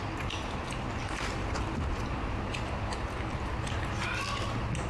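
Scattered light clicks and taps of people eating chicken, over a steady low hum. A short high-pitched call comes about four seconds in.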